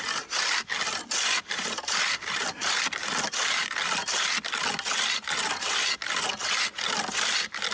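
Hand ice saw cutting through ice, its coarse teeth rasping in steady back-and-forth strokes.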